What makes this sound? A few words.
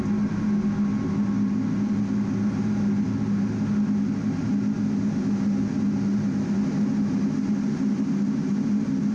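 jet engine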